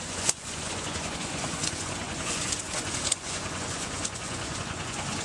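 Footsteps pushing through tall grass and dry reeds, with sharp crackles of stems and brush every second or so, over a steady rumbling background noise. A few quick bird chirps come in near the end.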